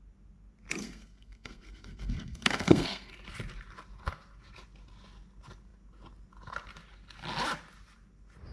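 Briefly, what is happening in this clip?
Hands working leather by hand: a series of irregular scraping and rustling strokes as leather pieces, needle and thread, and a zipper are handled, with several sharper scrapes spread through.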